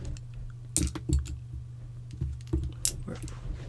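Light clicks and taps of small nail art brushes being picked up, handled and set down, about half a dozen scattered knocks, over a steady low hum.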